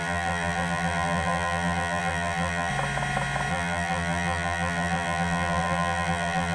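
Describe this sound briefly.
TEAC SD-510 10 MB MFM hard drive seeking continuously. Its band-driven stepper actuator moves the heads back and forth across the cylinders in rapid steady steps, with steady tones over the running 3600 RPM spindle.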